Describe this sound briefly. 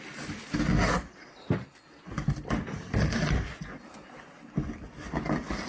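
A Newfoundland dog biting and tearing at a large cardboard box: irregular rips, scrapes and knocks of cardboard.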